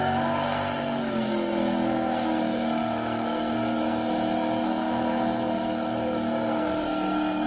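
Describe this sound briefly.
1969 Chevelle SS's 396 big-block V8 doing a burnout, revved hard against the spinning rear tyres.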